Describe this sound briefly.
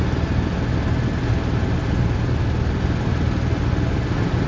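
Helicopter in cruising flight heard from inside the cabin: a steady, loud, low drone of rotor and engine, with a few faint steady whines above it.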